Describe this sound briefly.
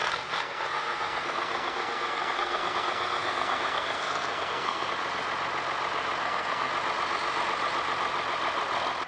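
Ford 8210 tractor's six-cylinder diesel engine working hard under load while pulling a plough through the soil, a steady rapid exhaust pulse that grows louder as the tractor comes close.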